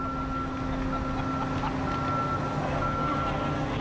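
Heavy machinery running with a steady low drone while a high warning beeper sounds in long beeps with short gaps, about four of them, as the load is moved.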